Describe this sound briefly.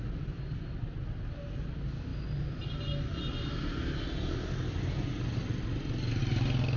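City street traffic.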